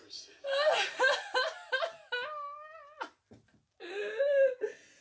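A woman laughing loudly and high-pitched, in a long bout starting about half a second in and a shorter one near the end.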